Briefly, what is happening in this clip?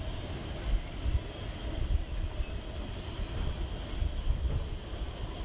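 Autorack freight cars rolling past on the rails: a steady low rumble of steel wheels on track, broken by irregular clunks and knocks as the wheels pass over the rail.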